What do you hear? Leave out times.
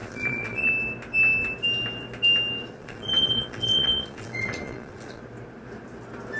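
Samsung top-load washing machine's control panel beeping as its buttons are pressed.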